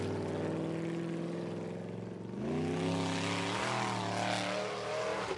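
Formula Offroad buggy's engine running hard at high revs, its pitch climbing about two and a half seconds in as it charges up a steep gravel hill under full throttle, then cutting off suddenly just before the end.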